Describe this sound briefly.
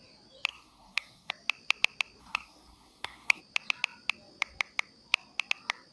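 Typing on a smartphone's touchscreen keyboard.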